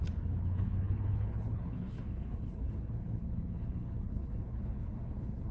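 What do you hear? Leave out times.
Steady low rumble of a vehicle, heard from inside the cabin.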